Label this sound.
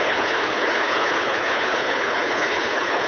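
noise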